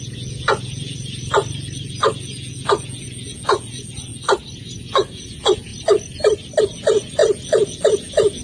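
A bird calling a series of short, sharp notes, each dropping quickly in pitch. They come under a second apart at first, then speed up to about three a second. A steady high insect buzz runs underneath.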